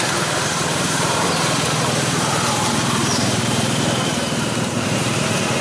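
Low, steady engine drone of a motor vehicle, growing louder through the middle and easing slightly near the end.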